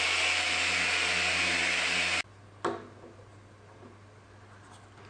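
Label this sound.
sander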